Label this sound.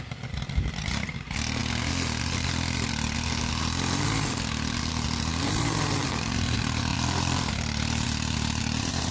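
string trimmer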